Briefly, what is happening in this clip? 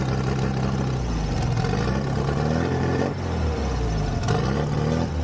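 Turbocharged air-cooled VW Beetle flat-four engine running as the car drives slowly, its revs rising and falling with the throttle.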